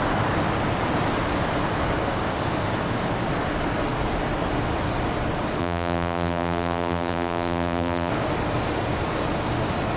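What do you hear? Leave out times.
Crickets and other insects chirping in a steady, evenly pulsing evening chorus over a low background hiss.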